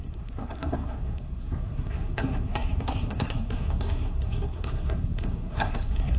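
Light, irregular metallic clicks and taps of a hand wrench and a belt grinder's contact wheel as the wheel is unbolted and worked off its axle.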